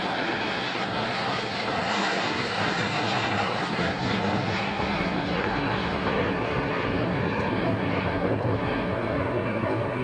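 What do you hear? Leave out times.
Airbus A330 jet engines at takeoff climb power, heard as the aircraft passes overhead.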